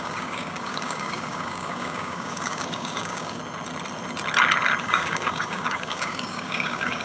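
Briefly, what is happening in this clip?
Jeweller's gas torch flame hissing steadily while sterling silver wire is heated for hard soldering.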